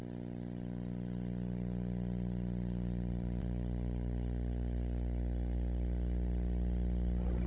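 Steady electrical hum with many overtones, slowly growing louder; a faint scratchy noise joins near the end.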